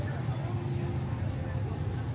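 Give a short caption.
Motorbike engines running in a steady low hum, with scattered voices of a market crowd over it.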